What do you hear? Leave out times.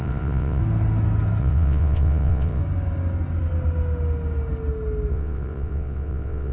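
Holden Adventra's Alloytec V6, heard inside the cabin, pulling away and accelerating, its engine note rising and falling several times as the automatic shifts.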